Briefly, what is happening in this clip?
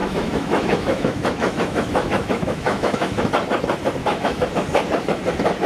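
A steam-hauled passenger train running, heard from an open carriage window: a steady, rapid clatter of wheels over the rails.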